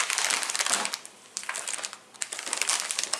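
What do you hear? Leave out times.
Thin clear plastic packaging bag crinkling as it is handled.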